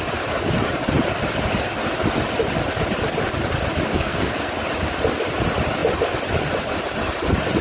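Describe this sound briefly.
A steady, low, rumbling background noise, like air buffeting the microphone.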